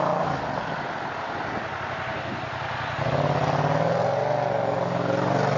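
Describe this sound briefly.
2014 Yamaha MT-07's parallel-twin engine through a Tiger full exhaust system with decat headers, loud. It repeatedly revs up and drops back as the bike pulls forward in short surges, several times over.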